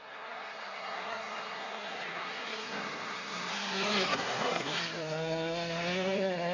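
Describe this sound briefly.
Two rally cars, one after the other, driven flat out toward the listener. Each car's turbocharged four-cylinder World Rally Car engine grows louder as it comes, its revs rising and falling with gear changes and lifts of the throttle.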